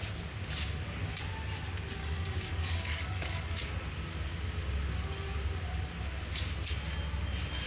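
A steady low vehicle rumble with a few sharp clicks and knocks scattered through it.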